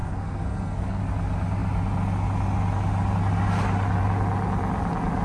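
Pickup truck driving at highway speed, heard from inside the cab: a steady low engine and road drone that grows slowly louder.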